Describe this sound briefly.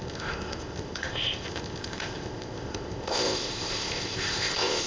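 Metal tongs clicking and scraping against a bowl and the grill grate as raw meat is laid over a wood fire.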